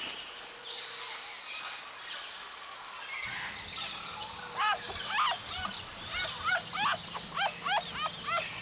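Red fox kits calling: a run of short, high calls, each rising and falling in pitch, about two a second. They start about four seconds in, over a steady high hiss.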